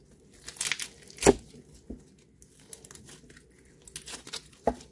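Overactivated semi-foam slime with beads being squeezed and pulled apart by hand, giving irregular pops and crackles, the loudest about one and a half seconds in and a quieter stretch in the middle. Being overactivated, it tears apart instead of stretching smoothly.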